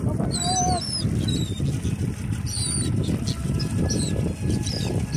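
Seabirds giving short, high-pitched calls again and again, over a steady low rumble.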